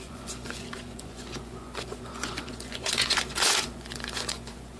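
Trading cards and foil booster-pack wrappers being handled: soft scattered clicks of cards, with a louder spell of crinkling about three seconds in.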